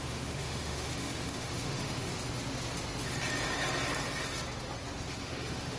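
Stick-welding arc crackling steadily as the electrode burns, over a steady low hum.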